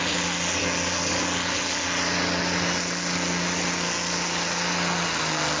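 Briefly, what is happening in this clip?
Fordson tractor's diesel engine running flat out as it drags a pulling sled.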